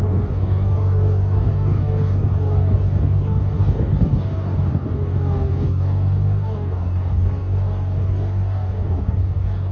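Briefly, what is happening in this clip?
Bobcat 642B skid steer loader's engine running.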